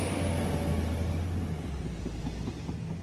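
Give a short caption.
A train passing through the station.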